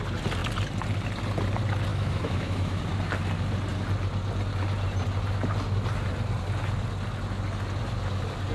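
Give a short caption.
Engine of a small Suzuki 4x4 running steadily at low speed as it crawls through mud and water on a rocky track. Its tyres splash and churn the mud, and stones knock now and then.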